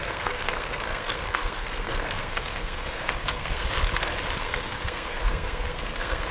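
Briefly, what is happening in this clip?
Bicycle tyres rolling over a gravel road: a steady crunch full of small clicks from loose stones, with wind rumbling on the microphone.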